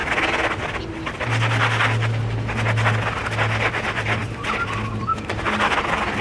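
Kitchen sponge scrubbing wet ceramic tile and a concrete ledge in repeated rubbing strokes, lifting mould and stains. A low, pulsing tone runs in the background through the middle of the scrubbing.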